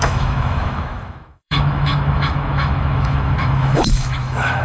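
Golf club striking a ball off the tee: one sharp crack about four seconds in, over steady outdoor background noise.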